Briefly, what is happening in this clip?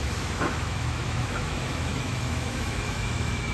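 Steady low engine rumble.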